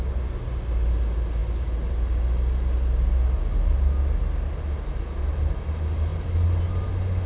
different excavators, bulldozers and trucks during earthwork operations
april 11, 2016